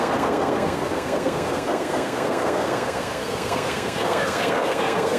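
Steady rushing of a ferry's churning wake behind the stern, with wind buffeting the microphone.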